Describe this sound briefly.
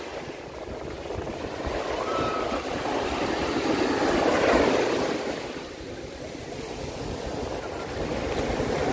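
Sea waves breaking and washing up a sandy beach.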